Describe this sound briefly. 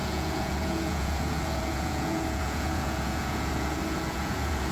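Claas Crop Tiger 40 tracked combine harvester running steadily, its diesel engine humming as it drives over wet ground.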